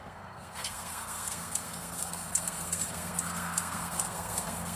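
Red Scotch-Brite pad scrubbed by hand back and forth over a WD-40-wetted aluminium grill shell, a rhythmic scratchy rubbing that starts about a second in, over a low steady hum.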